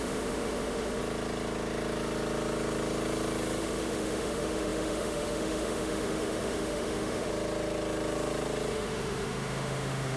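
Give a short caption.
Gas pressure washer with a 9 hp Honda engine running steadily under load while its wand blasts a jet of water onto concrete, the engine drone over the hiss of the spray.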